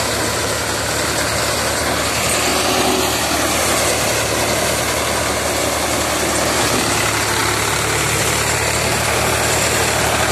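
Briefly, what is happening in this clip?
Powertrac tractor's diesel engine running steadily, driving a Swan Agro paddy thresher that is threshing rice, its drum adding a whirring rush over the engine.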